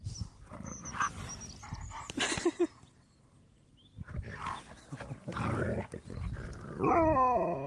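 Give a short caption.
Huskies vocalizing at each other in play: a series of drawn-out, bending 'talking' calls and grumbles.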